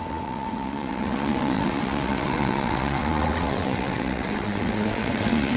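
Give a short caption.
Electric passenger train moving along the platform, with running noise and a steady high tone.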